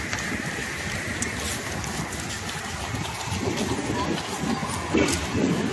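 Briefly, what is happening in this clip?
Outdoor street ambience recorded while walking.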